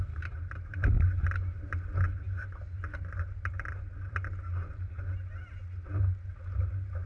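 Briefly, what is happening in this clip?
Wind buffeting the microphone of a sailing dinghy beating upwind, over the hiss of water rushing along the hull.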